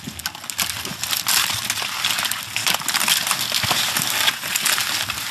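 Pine branches brushing and twigs crackling and snapping as someone on foot pushes through dense conifers, with footsteps on the forest floor. The crackling is irregular and comes in many quick snaps.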